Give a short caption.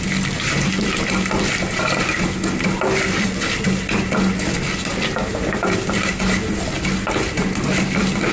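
Mustard seeds, urad dal and cumin frying in hot oil and ghee in an aluminium pressure cooker, stirred with a wooden spatula, with scattered sharp pops as the mustard seeds splutter, a sign the tempering oil is hot enough.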